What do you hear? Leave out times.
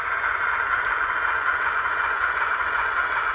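Model diesel switcher locomotive rolling slowly along the track: a steady whirring of its motor and wheels on the rails, with a faint whine that slowly falls in pitch.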